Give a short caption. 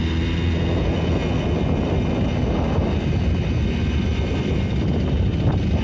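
Romet Ogar 205 moped's single-cylinder two-stroke engine running steadily under way, with wind rushing over the microphone.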